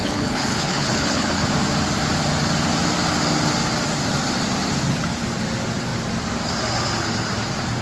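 Steady road traffic noise with a heavy truck's engine running.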